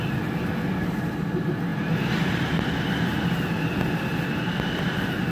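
Strong wind blowing, a steady rumble on the microphone with a faint high whistle through the middle. Two sharp clicks come about two seconds apart.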